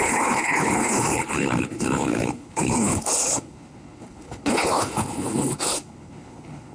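A man's exaggerated mock sobbing: loud wailing and gasping cries for about four seconds, a short pause, then another loud sob.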